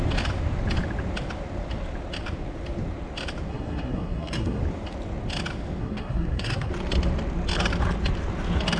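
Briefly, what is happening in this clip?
Bicycle being ridden.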